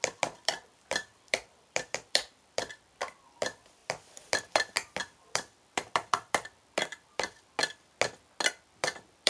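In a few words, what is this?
drum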